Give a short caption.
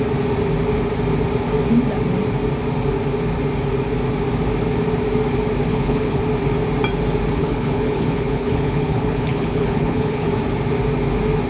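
A steady mechanical hum from a room appliance runs throughout. Now and then a metal fork clinks and scrapes against a ceramic bowl.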